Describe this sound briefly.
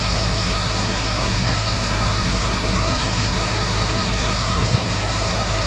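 Log splitter's small engine running steadily under load.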